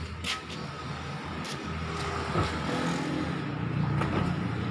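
A motor vehicle engine running with a steady low hum that grows louder about three seconds in, with a few short, sharp clicks over it.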